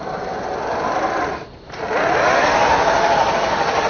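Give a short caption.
Electric motor and gear train of a 1/10-scale Axial SCX10 III RC crawler whining, the pitch wavering up and down with the throttle.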